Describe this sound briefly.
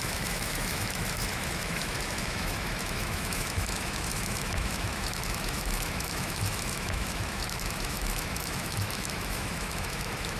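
Steady sizzling hiss of pineapple slices and cured meat frying in a pan over a campfire, with scattered fire crackles and a few light knocks of a knife and bread on a wooden board.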